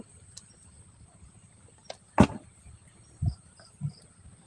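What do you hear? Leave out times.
Wet fish and prawns being shifted and picked through by hand in a plastic tub, giving scattered soft clicks and knocks, a few louder ones, over a steady high insect drone.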